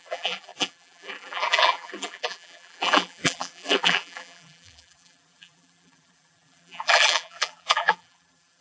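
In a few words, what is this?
rifle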